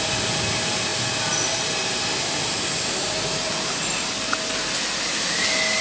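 Steady rushing machine-like background noise with a constant mid-pitched hum, and one small click about four seconds in.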